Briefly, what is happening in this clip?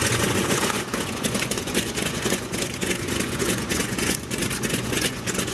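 Douglas A-1 Skyraider's Wright R-3350 18-cylinder radial engine running on the ground with a rough, crackling beat.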